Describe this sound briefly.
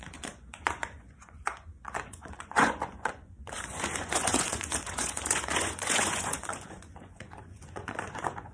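Small plastic bags of diamond-painting drills crinkling as they are handled, in uneven spells with short pauses, and a few sharp clicks.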